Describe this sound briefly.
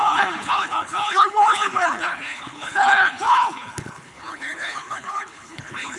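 Men's voices shouting and calling out across a football pitch during open play, with a couple of sharp knocks of the ball being kicked.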